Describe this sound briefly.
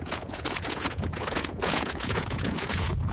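Cab interior of a moving EMD SD24 diesel locomotive: the turbocharged V16 diesel runs with a low hum under steady wheel and track noise, while the cab rattles and clatters irregularly over rough track. Wind buffets the microphone.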